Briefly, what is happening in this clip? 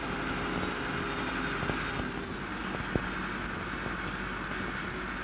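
Steady drone of an engine running at a constant speed.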